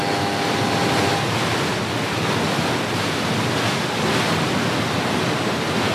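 Water rushing and churning into a canal lock chamber, foaming against the gate beside an inland barge's bow as the lock fills. A horn's steady tone fades out about one and a half seconds in.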